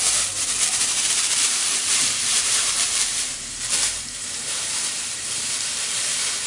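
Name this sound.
frying oil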